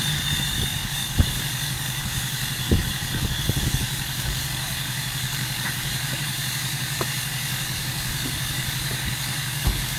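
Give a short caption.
Pickup truck engine idling steadily in reverse, with a few scattered knocks.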